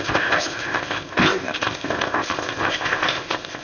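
Fingers prying open a cardboard advent calendar door: a run of small crackles and taps, with a sharper snap about one and a half seconds in.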